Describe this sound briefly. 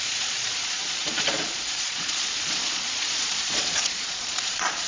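Vegetables sizzling as they stir-fry in a hot wok.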